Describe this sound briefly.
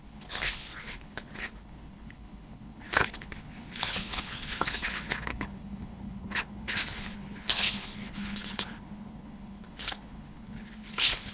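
Paper pages of a small hardcover book being turned by hand.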